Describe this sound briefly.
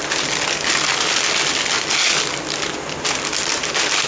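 Kitchen knife chopping green chili peppers on a wooden cutting board.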